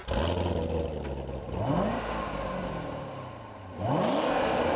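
Corvette C7 Z06's supercharged 6.2-litre small-block V8 firing up suddenly just after the start, its exhaust settling into a steady run. It is then revved twice, rising in pitch about two seconds and about four seconds in.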